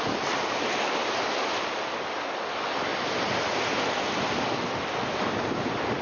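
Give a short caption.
Lake Michigan waves breaking and washing up a sandy beach.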